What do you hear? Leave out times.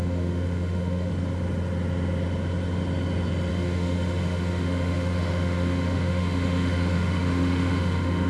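Tracked rice combine harvester running steadily while cutting and threshing rice: a constant engine hum with machinery clatter over it, growing louder as the machine comes closer.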